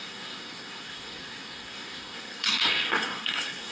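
Snooker balls clicking. A sharp click of the cue ball being struck, a second click as it hits the object ball, then a spray of smaller clicks as it goes into the pack of reds and the reds knock together, dying away within about a second.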